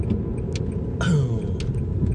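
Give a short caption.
Honda Amaze car heard from inside the cabin while driving slowly: a steady low engine and road rumble, with a few faint clicks.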